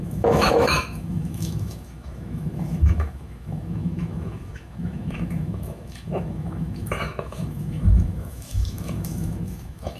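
Eating a chicken wing dabbed with hot sauce: a loud, sharp bite into the wing about half a second in, then quieter chewing and mouth sounds, with a few dull thumps.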